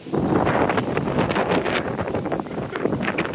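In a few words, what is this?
wind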